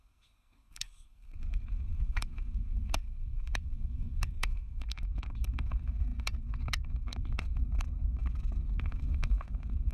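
Wind buffeting the microphone of a mountain bike's handlebar camera as the bike rolls along a concrete road, a loud, steady, deep rumble that sets in about a second in. Sharp, irregular clicks and rattles from the bike over the road surface run through it.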